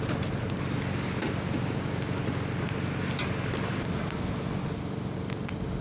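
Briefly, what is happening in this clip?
Wood campfire crackling with scattered sharp pops.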